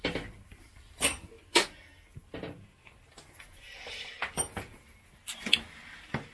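Scattered sharp knocks and clunks with some rustling as a person clambers about in a narrowboat's cramped stern engine bay, handling the camera; the loudest knock comes about one and a half seconds in.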